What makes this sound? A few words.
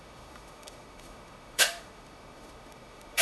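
tongs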